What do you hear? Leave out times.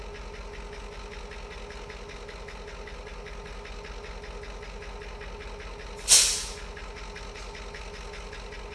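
Diesel locomotives idling with a steady hum and low rumble.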